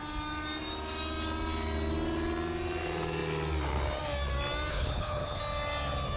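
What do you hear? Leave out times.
Synergy N556 RC helicopter's O.S. 55 HZ-R two-stroke nitro engine, with a Hatori tuned pipe, running at governed high rpm through aerobatic flight. Its whine swings up and down in pitch several times as the helicopter swoops past and away.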